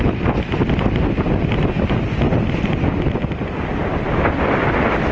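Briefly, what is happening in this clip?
Strong wind buffeting the microphone.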